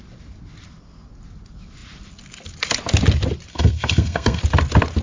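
A rainbow trout thrashing in a landing net against a plastic kayak hull: a fast, irregular run of loud slaps and knocks starting about two and a half seconds in, after a low rumble.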